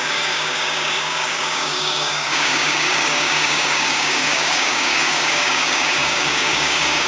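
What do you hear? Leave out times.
Heat gun running, blowing a steady rush of hot air with a low motor hum as it shrinks a heat-shrink sleeve onto a rock core sample.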